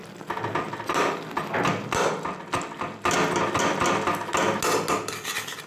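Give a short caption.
Metal spatula scraping and knocking against the metal kadai in irregular strokes as it breaks up tamarind in thick, simmering chutney. The strokes grow louder.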